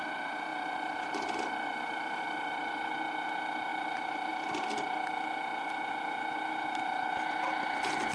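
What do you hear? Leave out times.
Ship's rescue-boat davit winch heaving the boat up.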